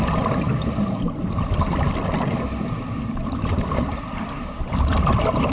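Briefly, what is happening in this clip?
Scuba breathing heard underwater.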